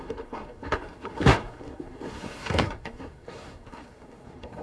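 A few knocks and clunks from the plastic body of a Canon Pixma G7020 printer being handled and shifted on a desk mat, the loudest about one and a half seconds in, with faint rustling between.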